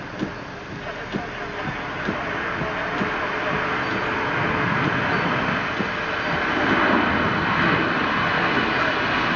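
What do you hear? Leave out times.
Airbus A340-600's four Rolls-Royce Trent 500 jet engines running as the airliner rolls along the runway.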